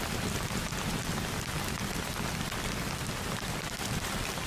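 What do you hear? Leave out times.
Steady rain blended with a crackling fireplace: an even hiss of rain with scattered sharp crackles and pops at irregular intervals.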